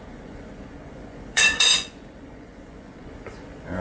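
A metal serving spoon knocked twice against the rim of a dish, two quick clinks with a short ring. The rest is faint room tone.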